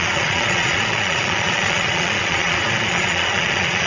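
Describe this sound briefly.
Steady jet turbine noise on an aircraft flight line: a continuous rush with a held whine, from an A-10C's turbofan engines or ground support gear running.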